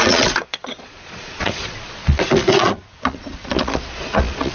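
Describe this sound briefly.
Hand-tool work on a wooden handle.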